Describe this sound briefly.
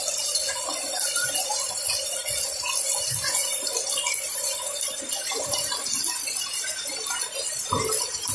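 Chicken curry simmering and sizzling in a pan.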